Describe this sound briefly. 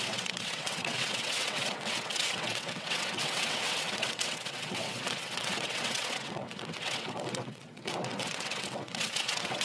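Heavy thunderstorm rain, a steady hiss that swells and eases in waves.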